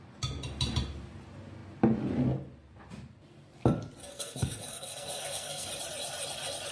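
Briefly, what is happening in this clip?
A stainless steel pot knocking and clanking against a wooden table as it is handled.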